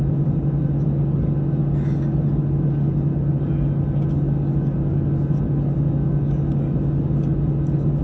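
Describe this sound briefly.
Airbus A320-200 jet engines running steadily, heard inside the passenger cabin as an even drone with a deep hum and a fainter steady tone above it.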